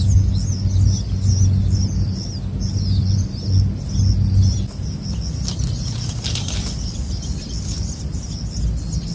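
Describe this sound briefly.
Long-tailed shrike nestlings begging: a continuous fast, high chittering.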